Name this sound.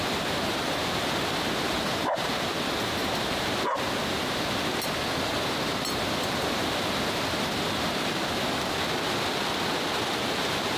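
river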